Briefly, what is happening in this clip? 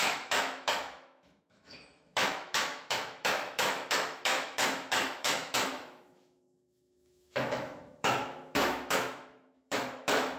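Hammer-and-dolly work on the steel of a 1936 Chevrolet fender.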